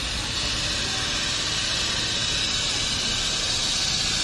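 Steady outdoor city ambience: an even hiss with a low rumble underneath and no distinct events.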